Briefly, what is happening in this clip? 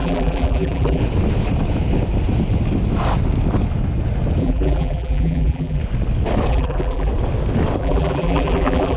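Loud wind buffeting the camera microphone while riding a Propain Ekano electric mountain bike down rough trail, with scattered knocks and rattles from the bike.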